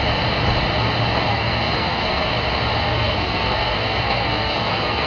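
Steady static hiss with a low hum from a Voyager CB radio's speaker on channel 22, the channel open between transmissions.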